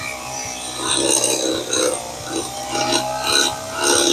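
Wild Badger walk-behind power edger running, its engine holding a steady note while the blade cuts the grass edge along a driveway, rasping against dirt and concrete in three rougher surges.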